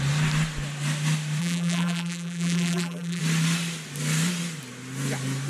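Land Rover Defender's TD5 five-cylinder turbo-diesel engine running hard under load off-road. It holds a steady pitch under repeated surges of rushing noise a bit more than once a second, and its pitch drops about four and a half seconds in.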